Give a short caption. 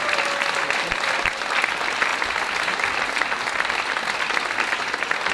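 Audience applauding.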